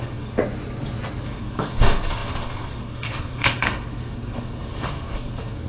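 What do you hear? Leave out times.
Scattered knocks and clicks of food being cut and plated: a kitchen knife cutting broccoli on a plastic cutting board and chopsticks tapping against a ceramic plate.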